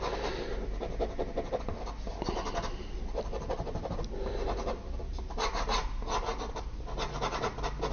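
Ballpoint pen scratching across drawing paper in quick, irregular sketching strokes.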